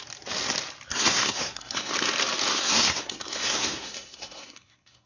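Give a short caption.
A plastic freezer bag crinkling and rustling as a stack of frozen parathas layered in butter paper is handled.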